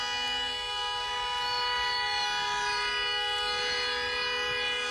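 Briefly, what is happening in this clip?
Car horns held down continuously in celebration.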